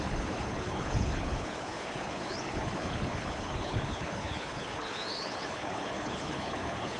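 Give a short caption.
Steady outdoor background noise with scattered short, high, upward-flicking bird chirps, often in little groups of two to four.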